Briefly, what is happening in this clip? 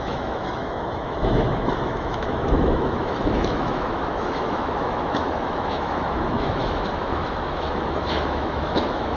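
Tennis racquets hitting the ball during rallies.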